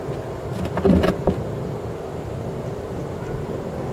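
Beads clattering against the tabletop as they are handled: a short burst of light clicks about a second in, then a single sharp knock, over a steady faint hum.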